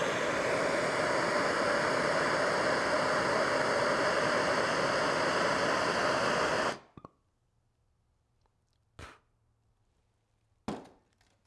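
Handheld propane torch burning with a loud, steady rushing hiss that cuts off suddenly about seven seconds in as the valve is shut. Two short knocks follow.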